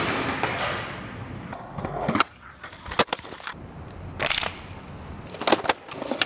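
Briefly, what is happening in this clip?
Skateboard wheels rolling.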